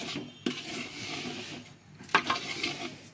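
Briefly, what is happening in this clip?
Wooden spatula stirring ghee-fried vermicelli and sugar in a metal pot on the heat, with a soft frying sizzle and several sharper scrapes against the pot.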